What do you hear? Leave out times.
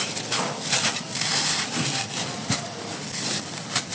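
Dry clumps of black sand crushed and crumbled by hand, close up: a continuous run of crunching and crackling with many small sharp snaps, and loose grains sifting and pouring.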